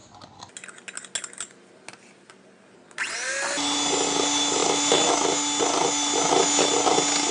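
Electric hand mixer switched on about two and a half seconds in, its motor spinning up and then running steadily as the beaters whip egg-yolk and pumpkin batter in a stainless steel bowl; its pitch steps up to a higher speed near the end. Before it starts there are a few soft knocks as the pumpkin puree is tipped into the bowl.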